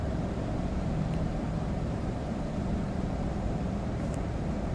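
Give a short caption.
Railway wagon traverser running as it moves a wagon sideways across the tracks.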